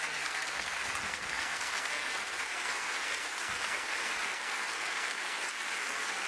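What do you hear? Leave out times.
A large audience applauding, a steady unbroken clapping that holds at one level for the whole time.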